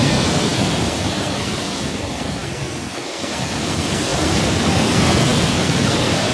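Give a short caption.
Sea surf: waves breaking and washing up the shore.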